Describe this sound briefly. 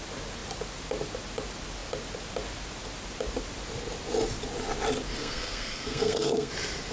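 Lego plastic bricks being handled: light scattered clicks and short rubbing scrapes as parts of a brick-built puzzle box are pressed and slid.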